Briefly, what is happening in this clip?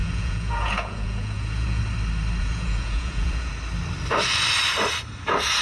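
Steam sound card of a G-scale Bachmann GWR 45xx 2-6-2 Prairie tank model locomotive.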